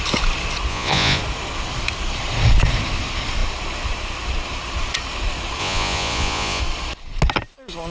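Steady rushing outdoor noise with a few sharp clicks and one louder low thump about three seconds in, then a short dropout to silence near the end.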